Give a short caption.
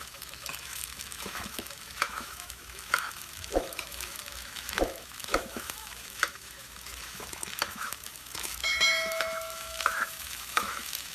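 Fried rice sizzling in a pan while a metal spoon stirs it, scraping and clicking against the pan many times over the steady frying hiss.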